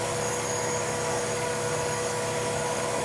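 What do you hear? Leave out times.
Steady hiss with a constant hum tone.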